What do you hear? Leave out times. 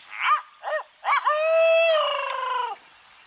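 Barred owl-style hooting: two phrases of the 'who-cooks-for-you, who-cooks-for-you-all' pattern, each a quick run of short hoots ending in a long, falling note. Faint high chirps of small birds follow in the dawn quiet.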